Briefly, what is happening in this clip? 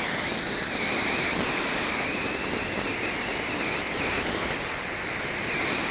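Steady rush of airflow over the camera mounted on a Multiplex Heron RC glider in flight, with a high thin whistle that slowly rises and falls in pitch.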